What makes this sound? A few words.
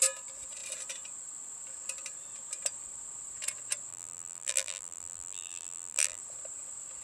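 tin can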